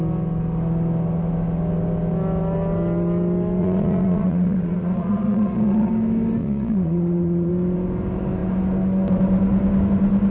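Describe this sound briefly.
Lotus Elise S220's supercharged four-cylinder engine with a Stage 3 Lotus exhaust.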